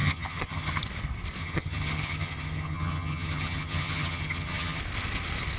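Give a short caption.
Land yacht sailing across a dry lake bed.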